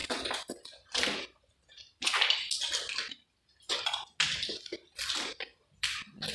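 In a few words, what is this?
footsteps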